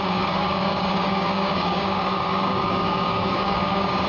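DJI Phantom quadcopter's electric motors and propellers buzzing steadily in flight, a constant whine over a low hum with no change in pitch or level.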